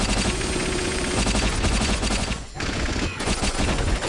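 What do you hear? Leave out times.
Heavy automatic gunfire from an ED-209 combat robot's twin arm-mounted guns, firing in rapid continuous bursts.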